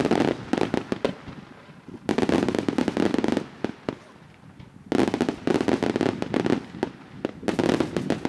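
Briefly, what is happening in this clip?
Daytime aerial fireworks: shells bursting into rapid strings of sharp crackling reports.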